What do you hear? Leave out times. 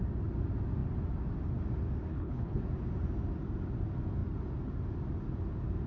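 Car driving along a road: a steady low rumble of engine and tyre noise.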